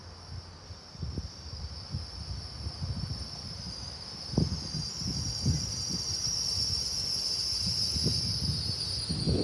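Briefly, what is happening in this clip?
Hitachi Class 802 passenger train approaching and running past.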